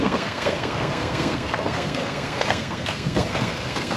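A steady rush of splashing and sloshing in shallow lagoon water around a fishing net, with many small splashes from fish thrashing in the net.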